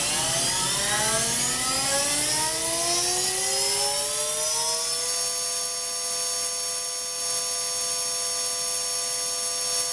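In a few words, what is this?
electric motor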